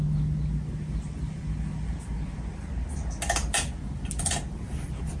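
50-inch Casablanca Delta II ceiling fan with a Samsung K55 motor, running on freshly replaced bearings with a steady low hum. Two quick clusters of sharp clicks come a little past halfway.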